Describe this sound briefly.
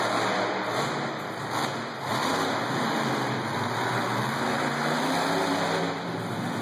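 Monster truck engine running and revving in repeated surges as the truck drives on the dirt.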